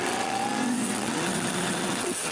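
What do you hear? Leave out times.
Turbocharged 2JZ-GE inline-six of a 2002 Lexus IS300, heard from the engine bay beside its BorgWarner EFR 8374 turbocharger, pulling up through the revs.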